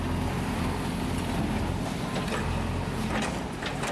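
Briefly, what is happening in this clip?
JCB 3DX ECO backhoe loader's diesel engine running hard as the backhoe arm pushes against the base of a big tree, its note swelling and easing with the load, with a few knocks along the way.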